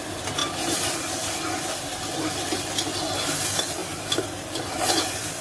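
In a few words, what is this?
frying food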